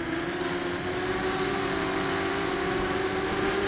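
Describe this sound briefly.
Hexacopter's electric motors and propellers whining, heard from its onboard camera.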